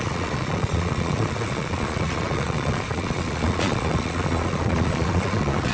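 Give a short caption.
Drilling machine running with its bit cutting into a cast-iron engine block: a steady, rough grinding noise, changing abruptly a few times.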